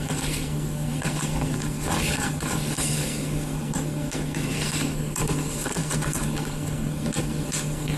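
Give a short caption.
Small screwdriver working screws out of a laptop's plastic palm rest: scattered light clicks and ticks of the metal tip and screws, over a faint steady hum.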